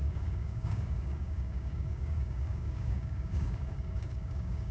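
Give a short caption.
Cabin sound of a Boeing 777-200ER rolling along the runway after touchdown with its spoilers raised.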